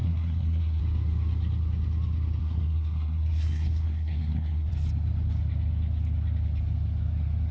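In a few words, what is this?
engine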